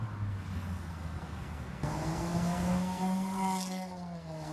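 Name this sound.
car exhaust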